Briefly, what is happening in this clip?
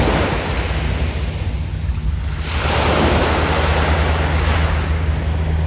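Small sea waves breaking and washing up a pebble beach.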